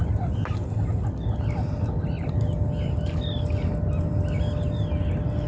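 Birds chirping in many short, quick calls over a low steady rumble and a faint steady hum, with one sharp click about half a second in.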